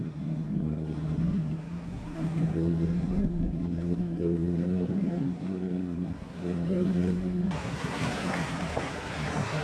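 Motorboat engine running steadily as the boat pulls away across the lake, heard muffled, with waves washing on the beach.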